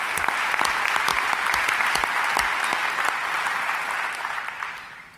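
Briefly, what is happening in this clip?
Large congregation applauding steadily.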